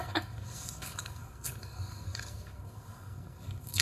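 Close-up chewing of a mouthful of rice eaten by hand, with a few soft mouth clicks, over a low steady hum.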